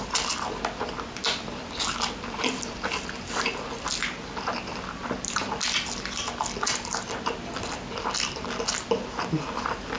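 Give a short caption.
A person chewing and smacking through hand-fed mouthfuls of rice, noodles and meat: a dense, irregular stream of short clicks and smacks.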